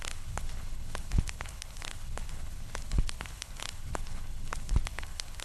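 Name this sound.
soundtrack drone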